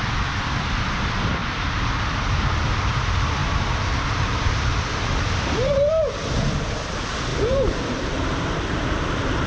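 Water rushing down an enclosed water-slide flume under a rider's inflatable tube: a loud, steady rush. About five and a half and seven and a half seconds in come two brief rising-and-falling squeals.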